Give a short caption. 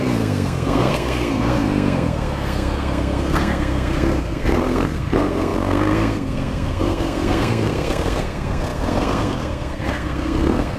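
Dirt bike engine revving up and down again and again as it is ridden hard around a motocross track, with a few short knocks along the way.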